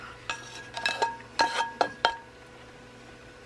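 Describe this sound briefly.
Fried ground beef being scraped from a pan into a ceramic slow-cooker pot: a utensil scraping and knocking against the pan and pot.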